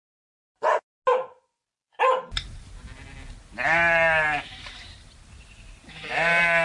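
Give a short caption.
Siberian husky giving five short barks in quick pairs.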